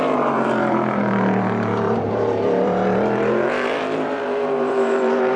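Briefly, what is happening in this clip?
Toyota Supra GT300 race car's 3.4-litre V8 running hard, its pitch climbing and falling again and again, with sudden drops at the gear changes.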